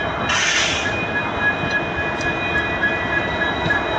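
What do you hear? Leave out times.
Passenger express train running on the track.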